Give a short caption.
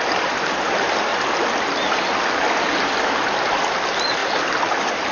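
Fast, swollen river current rushing steadily, an even hiss of moving water.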